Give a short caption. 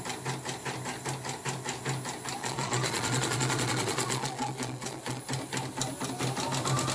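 CNY computerised embroidery machine stitching at speed, a fast even run of needle strokes over a steady motor hum.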